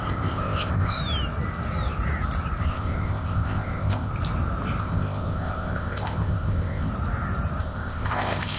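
Open-air lakeside ambience: a steady low wind rumble with a few faint bird calls, one a short falling call about half a second in, and a brief sharper sound near the end.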